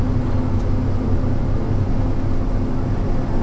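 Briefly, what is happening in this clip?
A vehicle under way: a steady low engine drone with road noise, no pauses or sudden events.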